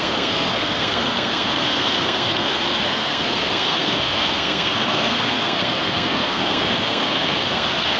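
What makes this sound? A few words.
floodwater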